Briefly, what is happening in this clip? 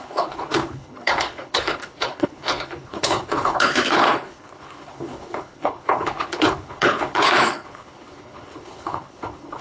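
Clicks, knocks and scrapes of metal and hard plastic as the bar nuts are undone with a spanner and the side cover is worked off a Timberwolf 18-inch chainsaw.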